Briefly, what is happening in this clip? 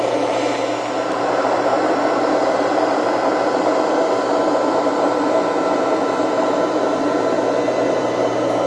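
Steady fan-like whirring hiss with a faint hum, from the reef aquarium's running equipment such as pumps and cooling fans.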